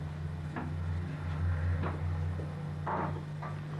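Small toy doll's pushchair rolled along a carpeted hallway: a low rumble from its wheels, with a few light knocks and a short clatter just after three seconds.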